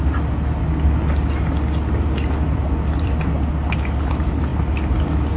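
A Shih Tzu chewing a crunchy dog biscuit, with irregular crisp crunches and bites throughout.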